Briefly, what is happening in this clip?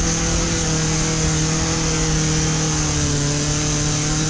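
Dirt-track race car's engine heard from inside the car, running hard with a loud, steady drone.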